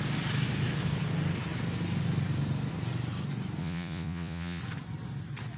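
A motor vehicle engine running steadily, a low drone that eases off a little in the last second or so.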